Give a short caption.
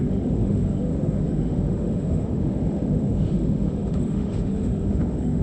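Steady low rumbling background noise.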